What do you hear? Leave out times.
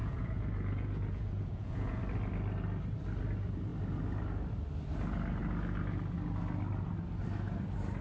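Bumboat diesel engines running at idle beside the jetty: a steady, low engine rumble.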